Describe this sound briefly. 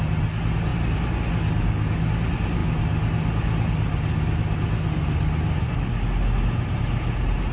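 Dump truck's diesel engine running on the road, towing a loaded-capable tag trailer.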